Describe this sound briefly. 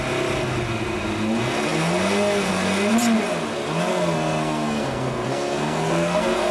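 Small car's engine heard from inside the cabin, driven hard at high revs. The engine note holds high, dips several times and climbs again, as with gear changes or lifting off, and there are a few sharp clicks.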